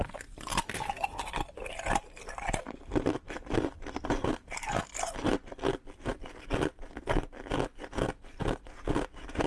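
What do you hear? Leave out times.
Thin ice cubes being bitten and chewed: dense, rapid crunching and crackling of ice between the teeth, with no break.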